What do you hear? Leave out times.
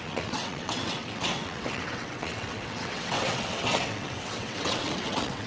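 Freight train of tank wagons rolling past close by: steel wheels clattering over the rail joints in a continuous run of irregular clicks over a steady rolling noise.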